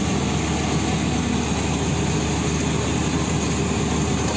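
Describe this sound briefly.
Drilling rig machinery running loudly and steadily, a dense mechanical din with a low engine hum beneath it. A few sharp metal clanks from pipe handling at the rotary table stand out over it.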